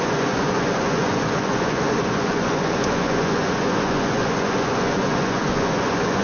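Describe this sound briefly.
Steady, even rumble and hum of a rail yard with a New York City subway train creeping slowly through the tracks, blended with distant traffic noise; nothing sudden stands out.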